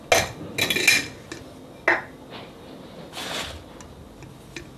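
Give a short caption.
The wire bail clasp of a Bormioli Fido glass jar being unlatched and its glass lid swung open.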